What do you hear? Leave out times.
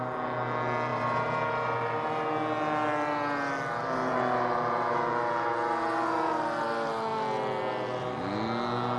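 Engines of several radio-controlled model warbird airplanes running in flight at once, each pitch rising and falling as the planes fly past.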